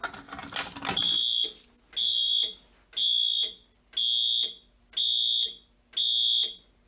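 Keys rattling and clicking in a pull station's lock, then, about a second in, a fire alarm horn starts sounding short beeps about once a second. This is a Simplex 4010 panel in walk test pulsing the tripped point's number, point 8, over the notification appliances.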